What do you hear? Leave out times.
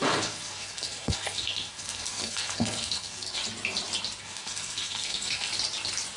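Batter-coated soya chunks (meal maker) deep-frying in hot oil in a kadai: a steady sizzle with a few sharper pops and crackles scattered through it.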